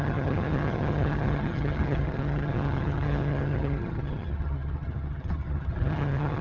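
Honda CBR150R's single-cylinder four-stroke engine running under way on a rough dirt trail. About two-thirds of the way in it drops to low revs with a plain, even pulsing as the throttle is released, then picks up again near the end.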